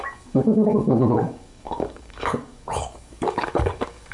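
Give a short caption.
A man gargling a mouthful of dilute iodine water as a throat rinse.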